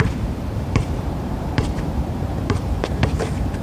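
A basketball bouncing on an outdoor hard court as it is dribbled: six sharp bounces, about one a second, the last two coming quicker.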